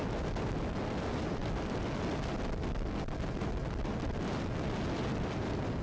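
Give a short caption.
Steady rumbling wind buffeting the microphone of an aluminium fishing boat running at speed, under the drone of its 1990 Mercury 25 hp outboard and water rushing along the hull.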